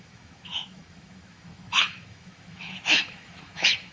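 A dog barking, several short sharp barks roughly a second apart.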